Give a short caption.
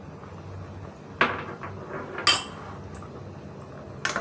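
Metal spoon clinking against a metal cooking pot.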